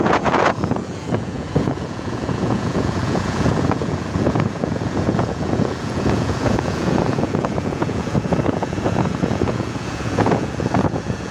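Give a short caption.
Motorcycle riding along a winding road: steady engine and road noise with wind buffeting the microphone.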